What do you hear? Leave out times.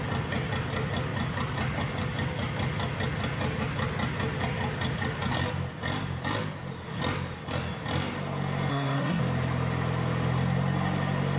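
Isuzu TFR 2500 pickup's 2.5-litre four-cylinder diesel engine running through an exhaust cut to exit ahead of the rear axle.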